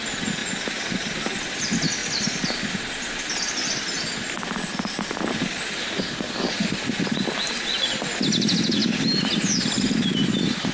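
Steady monsoon rain hissing down, with large drops landing close by as sharp ticks, several bunched together about halfway through. Short trains of high, rapid chirping calls come and go, and a louder low sound swells for a couple of seconds near the end.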